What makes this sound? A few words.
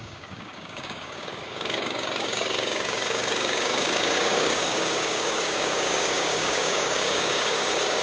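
bandsaw sawmill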